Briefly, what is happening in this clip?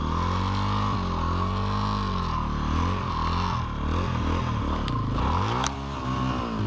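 Dirt bike engine revving up and down over and over as it works through snow up to its exhaust pipe.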